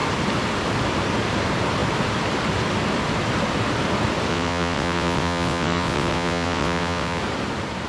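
Mountain creek rushing over rocks: a steady, even rush of water that fades out near the end.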